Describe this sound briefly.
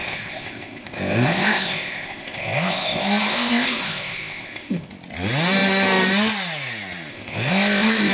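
Husqvarna 550 XPG Mark II two-stroke chainsaw idling faintly.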